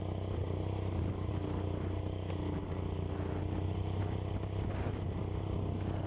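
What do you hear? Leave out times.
Riding lawn tractor's small gasoline engine running hard under way, its pitch repeatedly rising and falling as it speeds up and eases off around the track.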